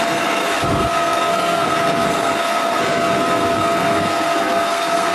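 Helicopter in flight heard from inside the cabin: a steady wash of engine and rotor noise with several fixed high whining tones, and a brief low thump a little over half a second in.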